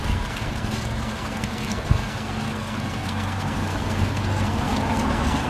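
G-scale model freight train rolling along the garden track, a steady low hum with rushing noise, with wind buffeting the microphone that grows louder toward the end.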